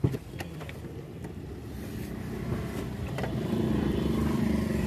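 Motor vehicle engine running, growing steadily louder, with a single sharp knock about a third of half a second in.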